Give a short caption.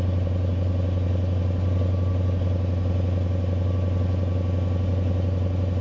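2013 Dodge Challenger SRT8's 6.4-litre 392 HEMI V8 idling steadily, heard from behind the car at its exhaust tips.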